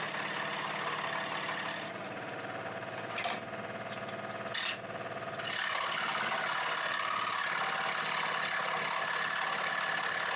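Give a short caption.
Scroll saw running and cutting pallet wood, a steady mechanical buzz with faint rattle.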